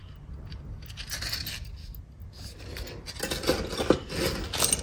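Jewelry and its packaging being handled: a soft rustle, then a run of small metallic clicks and taps near the end as the pieces are picked up and set down.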